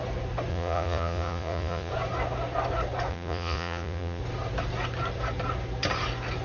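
Garlic butter being stirred with a cooking spoon in a small stainless steel saucepan as it melts: light scraping and small clicks of the spoon against the pan, a little louder about five and a half seconds in, over a steady low hum.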